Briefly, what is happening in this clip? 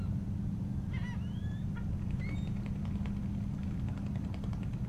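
A flock of water birds on a lagoon calling.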